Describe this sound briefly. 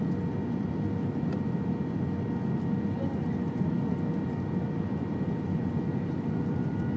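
Jet airliner cabin noise at a window seat over the wing on approach: a steady rumble of engine and airflow with a steady engine whine.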